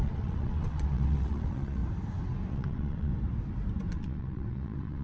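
Low road and wind rumble inside a moving Mercedes-AMG GLE 53 with the windows down, steady and gradually getting quieter toward the end.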